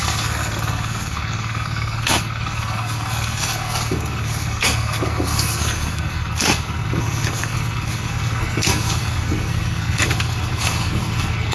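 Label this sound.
shovel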